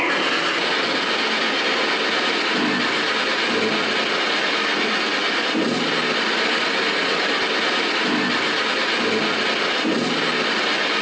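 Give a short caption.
Loud steady static hiss.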